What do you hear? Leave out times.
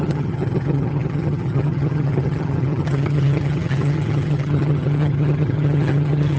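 Motorcycle engine running while the bike is ridden, a loud steady pulsing drone.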